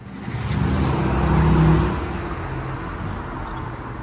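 A motor vehicle passing by on the street, growing louder to a peak about two seconds in and then fading.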